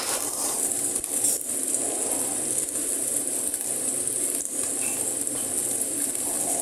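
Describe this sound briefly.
Diced onions sizzling steadily in hot fat in a nonstick frying pan as they sauté toward browning.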